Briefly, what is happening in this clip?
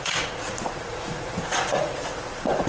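Thin clear plastic chocolate mold crackling and clicking as it is flexed and pressed to pop set chocolates out onto a paper plate. Sharp clicks come in two clusters.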